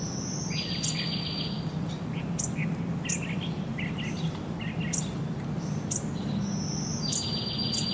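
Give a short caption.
Birdsong.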